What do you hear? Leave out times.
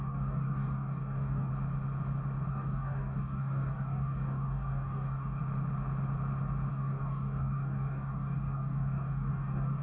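A vehicle engine running steadily: a constant low drone with a fainter steady higher whine, unchanging in pitch and level.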